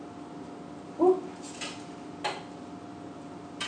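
Thin midollino (rattan core) sticks knocking together as a bundle is pulled apart: a few scattered sharp clicks and a light rustle.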